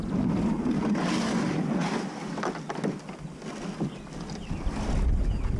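Kayak paddle strokes splashing in shallow water as a sit-on-top kayak pushes off the bank, with a few sharp knocks of the paddle. Low wind rumble on the microphone builds near the end.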